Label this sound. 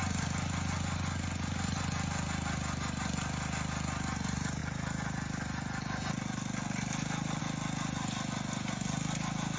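drilling rig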